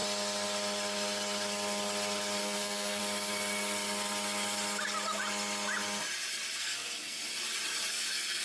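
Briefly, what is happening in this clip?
Bandsaw cutting a curve through a thick wooden block: a steady hiss of the blade in the wood.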